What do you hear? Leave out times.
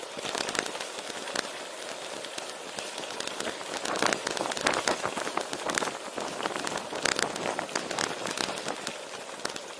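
Gravel bike rolling fast down a dirt road: a dense, continuous crackle of the tyres on loose gravel, with frequent sharper clicks and rattles from bumps.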